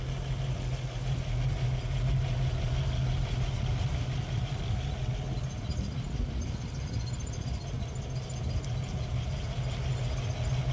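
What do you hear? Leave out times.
1960 Chevrolet Corvette's 283 cubic-inch V8 with dual four-barrel carburetors idling steadily, heard close up at the open engine bay.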